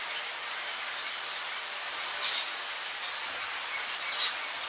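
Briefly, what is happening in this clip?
Wild birds calling.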